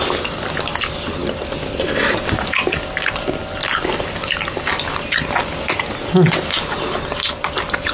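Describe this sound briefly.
Close-miked mouth sounds of eating honeycomb and popping boba: irregular sharp wet clicks and smacks as the chewing goes on.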